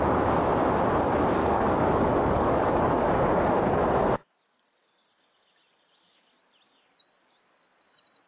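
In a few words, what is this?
wind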